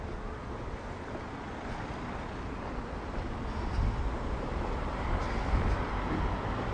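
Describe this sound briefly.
Street traffic rumbling steadily.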